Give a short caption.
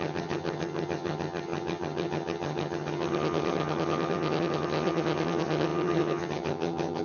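CNY portable computerized embroidery machine stitching a design, its needle running in a fast, even rattle of strokes.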